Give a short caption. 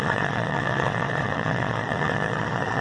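1977 Peterbilt 359's diesel engine idling steadily, running again after years of sitting.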